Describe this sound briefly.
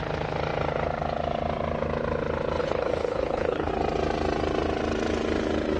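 MBB-Kawasaki BK117-A3 twin-turbine helicopter flying low overhead: steady rotor beat with turbine whine.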